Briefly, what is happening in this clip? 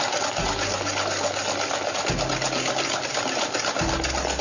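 Wire whisk beating egg yolks and sugar in a stainless steel bowl: a fast, steady clatter of strokes against the metal.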